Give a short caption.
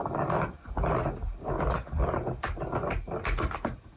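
A ball rolling and rattling around a plastic circular track toy as cats bat at it, with many irregular clicks and knocks.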